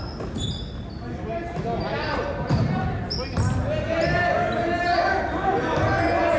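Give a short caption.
Basketball being dribbled and bouncing on a hardwood gym floor during play, in the echo of a large gym, with people's voices talking throughout.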